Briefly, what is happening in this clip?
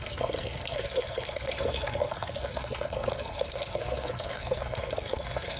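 Tap water pouring in a steady stream into a concrete utility sink and splashing over a fish as it is cleaned, rinsing the blood away.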